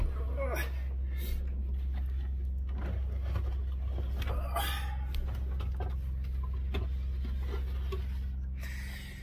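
A man squeezing into a cramped compartment on a boat: clothing rustling, scattered knocks and bumps against the panels, and a few short grunts of effort, over a steady low hum that drops away near the end as he gets inside.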